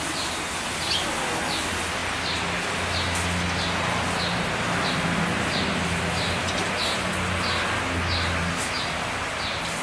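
A bird repeats a short, high, falling chirp about twice a second over a steady outdoor hiss. A low engine hum comes in about two and a half seconds in and drops away near the end.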